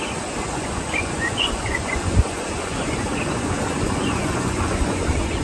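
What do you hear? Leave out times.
Rural outdoor ambience beside a rice paddy: a steady low rumble with faint, scattered bird chirps.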